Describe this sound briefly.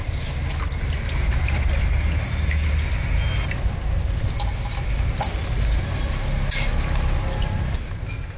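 Water splashing and dripping in a steel basin as hands wash shucked clam meat.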